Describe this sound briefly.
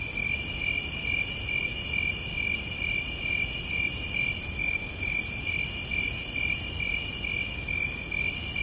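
Chorus of tropical jungle insects, cicadas among them.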